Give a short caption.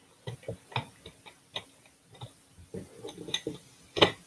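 Irregular light clicks and taps, a dozen or so, spaced unevenly.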